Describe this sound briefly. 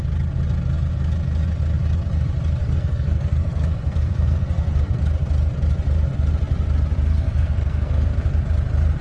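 Tractor diesel engine running steadily.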